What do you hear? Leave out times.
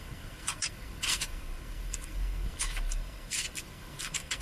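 Plastic Lego bricks being handled.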